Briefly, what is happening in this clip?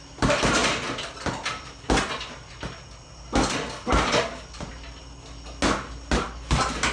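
Boxing gloves punching a hanging heavy bag: sharp thuds in quick combinations of a few punches.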